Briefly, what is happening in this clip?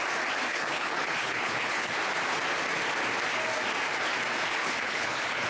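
A large audience applauding steadily without a break.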